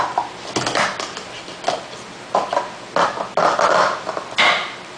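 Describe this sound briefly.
Plastic sport-stacking cups clattering and clicking as they are stacked up into pyramids and brought back down on a stack mat, in quick runs of rapid clicks with short pauses between them.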